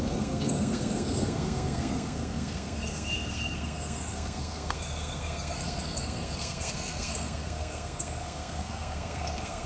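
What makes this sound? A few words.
bird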